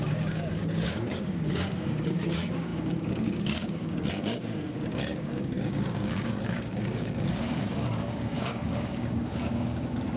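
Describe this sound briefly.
Banger racing cars' engines being revved, the pitch swinging up and down with the throttle.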